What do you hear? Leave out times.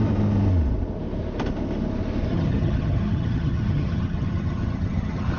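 Sport motorcycle engine running at road speed under wind rush on the microphone, its pitch wavering with the throttle.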